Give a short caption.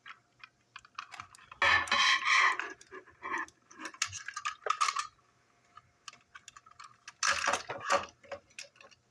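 Small clicks, taps and rattles of a toy locomotive's parts being handled and screwed back together with a small screwdriver.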